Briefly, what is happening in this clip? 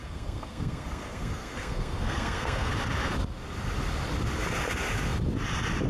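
Wind buffeting the camera microphone in uneven gusts.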